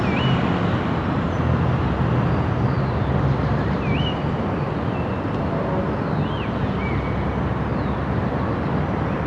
Cl., Bogotá, Colombia - less noisy soundscape.
less noisy soundscape. In this area in the early morning hours, there is little influx of vehicles, some cars and buses pass by, the recording was made near an avenue, some birds are singing in the background.